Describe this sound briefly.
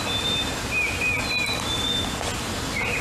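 Small wild songbirds chirping and singing in short repeated phrases over faint outdoor ambience.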